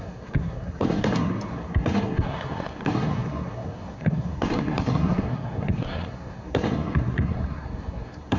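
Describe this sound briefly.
Aerial fireworks display.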